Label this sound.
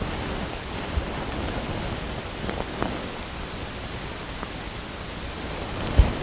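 canvas handling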